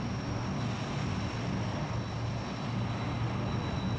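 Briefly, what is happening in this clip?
Aircraft engine running at a steady pitch and level: a high whine over a low rumble.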